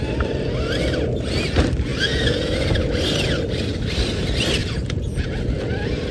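Electric motor and geartrain of a radio-controlled rock crawler whining in short bursts, the pitch rising and falling with the throttle, over a steady hiss of rain.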